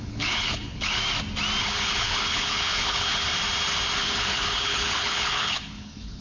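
Cordless drill boring a hole through the rear deck panel of a C6 Corvette: three short trigger pulses with a rising whine, then a steady run of about four seconds that stops about five and a half seconds in.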